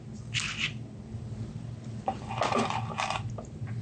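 Mostly near silence with a faint low hum, broken by a few brief, faint rustles and scrapes of plastic plant pots and a clear plastic saucer being handled on a tabletop.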